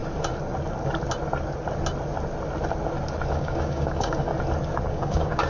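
Spicy mussel soup bubbling at a steady boil in a stainless steel pot while a wooden spoon skims the foam and stirs. There are a few light clicks of the spoon against the pot.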